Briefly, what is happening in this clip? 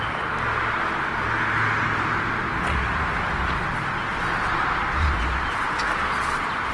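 Outdoor ambience: a steady hum of road traffic with faint bird chirps and a few light clicks.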